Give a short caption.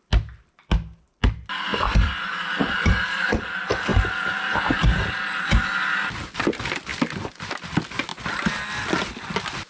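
Sharp knocks of a hand tool chipping ice off the ground.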